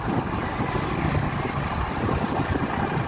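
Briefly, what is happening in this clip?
Motorcycle engine running steadily on the move, mixed with dense, even road and air noise.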